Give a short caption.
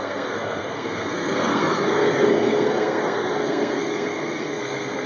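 A motor vehicle passing on the street.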